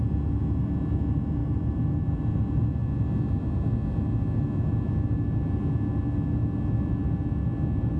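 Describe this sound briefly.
Cabin noise of a Boeing 737-800's CFM56-7B turbofan engines during the climb after takeoff, heard from a seat beside the engine: a loud, steady rumble and rush with several steady high tones over it.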